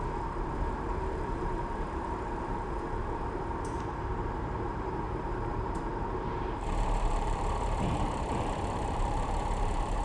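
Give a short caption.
An Audi's engine running steadily at low speed as the car slowly parks itself, with a constant whine over the hum.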